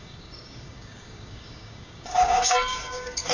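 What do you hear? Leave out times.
Birds chirping and calling in a forest, short chirps and repeated notes over a faint steady hiss.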